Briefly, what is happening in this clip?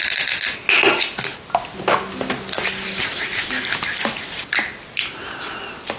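Close-miked ASMR sounds of oiled hands on the face: soft rubbing and scattered sharp clicks.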